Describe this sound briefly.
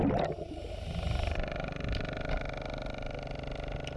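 Underwater sound of a diver breathing through a regulator.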